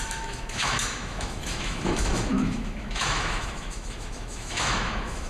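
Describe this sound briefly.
Babbage's Difference Engine No. 2, a hand-cranked bronze-and-iron calculating machine, running as its crank is turned.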